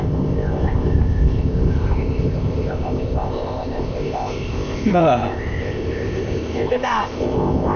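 Steady rushing rumble of a vehicle moving along a road, with wind buffeting the microphone. A few short calls from voices break in partway through.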